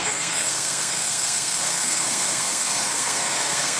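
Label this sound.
freight train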